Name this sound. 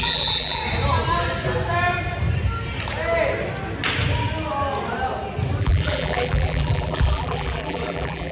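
volleyball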